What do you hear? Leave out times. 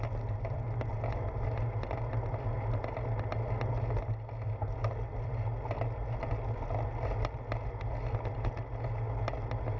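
Bicycle rolling over concrete pavement, heard through a seat-post-mounted camera: a steady low rumble and rattle of road vibration, with light clicks and knocks now and then.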